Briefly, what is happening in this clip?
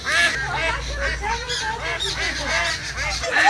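A flock of domestic ducks calling in a dense, overlapping chorus of rapid quacks and honks, with no pause in the calls. The flock is startled by a monkey swimming into its pond.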